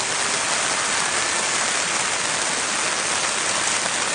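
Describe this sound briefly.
Steady hard rain falling on the surface of a pond, an even hiss of drops on water.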